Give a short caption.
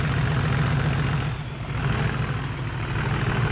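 Class 37 diesel-electric locomotive's English Electric V12 diesel engine working under power as it approaches hauling a train of coaches. The engine runs loud and steady with a deep drone.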